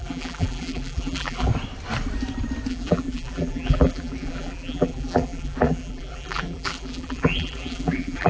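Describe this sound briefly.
Soft, wet plantain puff puff dough being mixed and kneaded by hand in a glass bowl.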